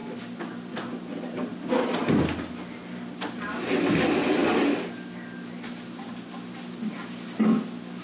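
Tall wooden bookshelf being manoeuvred through a doorway: two sharp wooden knocks, one about two seconds in and one near the end, with about a second of rubbing and scraping between them as it is shifted.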